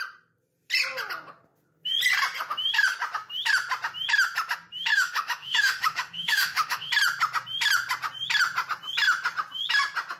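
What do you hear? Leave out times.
Grey francolin (teetar) calling.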